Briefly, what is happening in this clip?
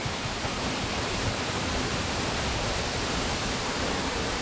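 Mountain waterfall pouring down a rock face onto rocks: a steady, even rush of falling water.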